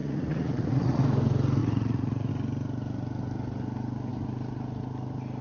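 Motorcycle tricycle (motorbike with sidecar) passing close by and pulling away, its engine running steadily, loudest about one and a half seconds in and then slowly fading.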